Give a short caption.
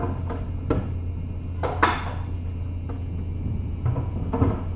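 Steady low drone of the docked ferry's machinery, with a few scattered metallic knocks and clanks from the car deck and ramp.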